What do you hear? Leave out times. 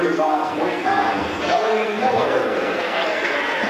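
Indistinct chatter from many people in a large echoing hall.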